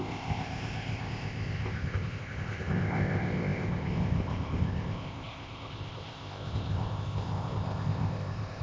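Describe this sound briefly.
Drum wood chipper running.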